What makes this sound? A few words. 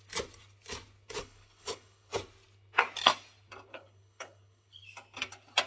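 knife chopping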